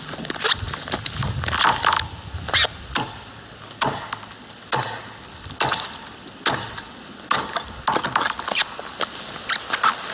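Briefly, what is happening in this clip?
A hatchet chopping into thin new ice, about 2.5–3 cm thick, to open a fishing hole.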